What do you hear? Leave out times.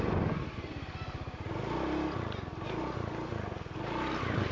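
Motorcycle engine running as it is ridden slowly, its revs rising and falling.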